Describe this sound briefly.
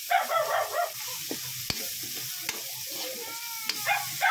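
Chopped chilies and onion leaves sizzling in hot oil in a wok, stirred with a metal spatula that scrapes and clicks against the pan. A steady frying hiss runs under it.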